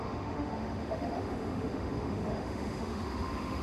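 Steady road-traffic noise heard from inside a car's cabin, with loaded trucks passing on the road ahead.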